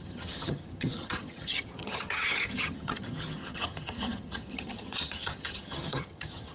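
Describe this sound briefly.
Cardstock being folded along its score lines and rubbed down with a bone folder: a scattered run of short scrapes, paper rustles and light clicks.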